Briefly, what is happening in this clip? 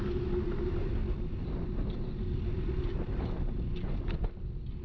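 Wind rushing and rumbling over the microphone while riding a bicycle, with road noise and a hum that swells and fades underneath.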